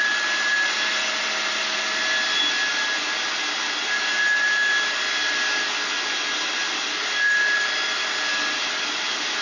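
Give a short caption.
John Frieda Volume hand-held hair dryer running steadily, a rushing air stream with a faint steady whine, swelling briefly now and then as it is moved through the hair.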